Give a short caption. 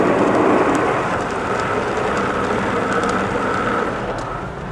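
Automatic soft-touch car wash heard from inside the car: water spraying and soapy cloth strips washing over the body and windows, a continuous rushing.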